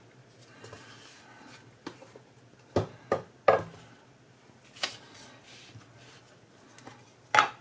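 Craft supplies handled on a tabletop: a stamping mat and card laid down and slid into place, with soft rubbing and scraping and five sharp knocks as things are set down, the loudest near the end.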